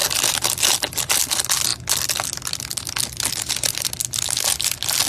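Clear cellophane wrapper crinkling and crackling in irregular bursts as gloved hands work it off a stack of trading cards.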